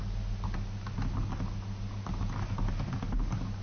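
Typing on a computer keyboard: scattered, irregular key clicks over a steady low hum.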